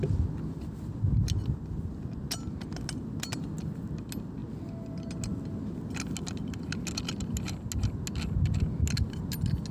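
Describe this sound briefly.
Folding survival shovel multi-tool being assembled by hand: irregular sharp metal clicks and clinks as the handle section is fitted into the shovel head and locked, over low handling rustle.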